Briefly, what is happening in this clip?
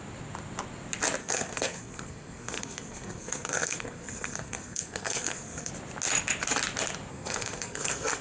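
Small clear plastic bags crinkling in the hands in short, irregular spells as they are opened and the plastic clutch parts taken out, with a few light taps.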